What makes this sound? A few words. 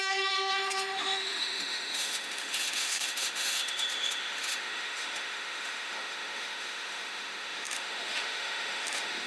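train horn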